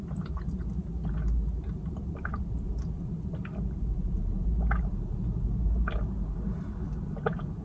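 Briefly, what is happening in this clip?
Close-miked chewing of pepperoni and jalapeno pizza, with soft wet mouth sounds and scattered small clicks over a low rumble.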